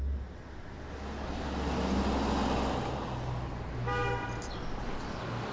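Street traffic: a vehicle drives past, its engine and tyre noise swelling to a peak and then easing. A short car-horn toot sounds about three and a half seconds in.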